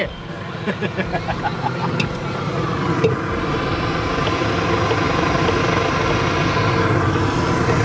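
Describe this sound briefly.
A steady engine-like hum, as of a vehicle idling.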